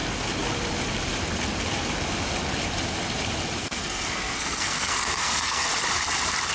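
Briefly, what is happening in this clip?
Water from a stone park fountain jetting up and splashing down its concrete blocks into shallow basins: a steady rush of falling water.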